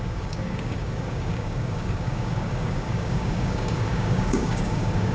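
A steady low rumble with a few faint clicks of a metal fork against a ceramic plate, and a short scrape near the end.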